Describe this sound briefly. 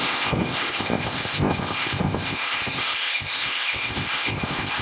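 Cylinder boring machine running, its boring bar turning inside a motorcycle cylinder bore to rebore it. The steady mechanical whine.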